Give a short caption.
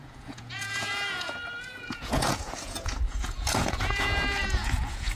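Bleating livestock: several animals calling in three bouts of overlapping bleats, with a few sharp knocks.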